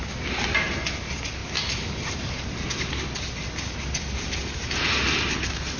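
Irregular light metallic clicks and rustling of hands and tools working at the engine, with a brief scrape about four and a half seconds in, while the compression tester is moved to the other cylinder.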